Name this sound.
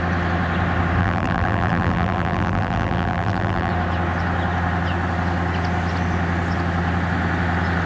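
motor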